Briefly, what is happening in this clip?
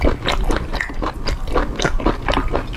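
Close-miked chewing and biting of firm sea snail meat, a dense, continuous run of crunchy, wet clicks.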